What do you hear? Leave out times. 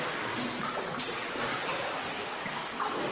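Sea water splashing and washing against a paddled canoe, with irregular louder splashes over a continuous rush of water.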